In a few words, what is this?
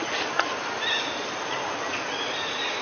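outdoor ambience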